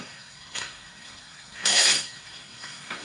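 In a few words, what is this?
spoon and pan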